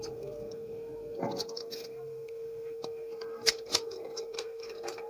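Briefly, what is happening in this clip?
A screwdriver making small scattered clicks and scrapes on the terminal screws of a switch-and-socket board as wires are fastened. A faint steady hum runs underneath.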